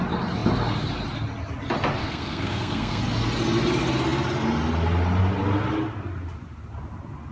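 A motor vehicle engine running, rising in pitch and getting louder, then dropping away sharply about six seconds in. Two sharp knocks in the first two seconds.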